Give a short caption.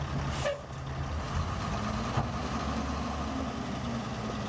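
Cummins L10 10-litre inline-six turbo diesel of a Ford L9000 dump truck running at idle, revved up and let back down several times, with a steady whine over the engine note.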